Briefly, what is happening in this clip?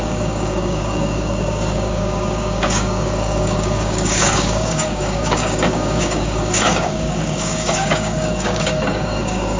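JCB 3DX backhoe loader's diesel engine running steadily as the backhoe digs, with scattered sharp knocks and scrapes of the bucket against stony soil.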